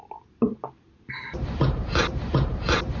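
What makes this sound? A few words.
tapping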